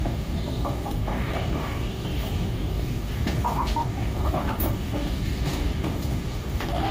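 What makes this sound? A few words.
chicken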